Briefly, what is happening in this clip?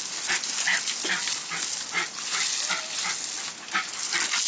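A dog barking and yapping over and over as it snaps at the spray from a garden hose, over the steady hiss of the water spray.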